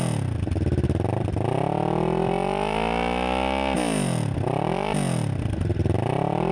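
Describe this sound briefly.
Kawasaki ER-6f (Ninja 650R) 649 cc parallel-twin, cold, idling and blipped through a series of throttle revs, each a quick rise and fall in pitch, through a dual IXIL under-engine exhaust.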